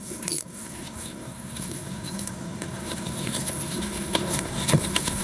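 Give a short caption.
Irregular metal clicks and clinks as a wrench works the long through-bolt loose from a Ford starter motor's metal housing, with the bolt being handled and drawn out.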